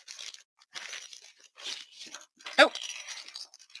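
A small translucent bag rustling and crinkling in several short bursts as it is handled and its contents are taken out.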